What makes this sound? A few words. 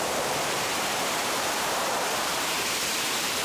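wind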